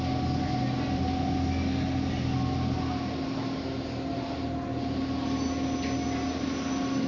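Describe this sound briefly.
A passenger boat's engine running steadily, heard from inside the cabin.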